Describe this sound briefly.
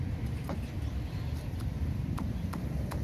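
Cleaver chopping roast pork on a thick wooden chopping block: irregular sharp knocks, with a metal tongs clink here and there, over a steady low rumble of street traffic.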